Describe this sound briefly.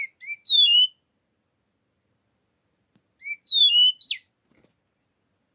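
Steady high-pitched insect drone.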